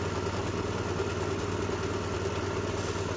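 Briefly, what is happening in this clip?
Small petrol engine of a portable high-pressure washer running steadily while the lance sprays water onto an old locomotive boiler.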